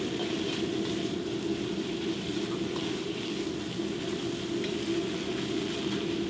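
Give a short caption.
Beef slices sizzling in hot oil in a wok over a high-flame burner, a steady, even frying noise with the burner's rush beneath it. Now and then a metal ladle ticks against the wok as the beef is stir-fried.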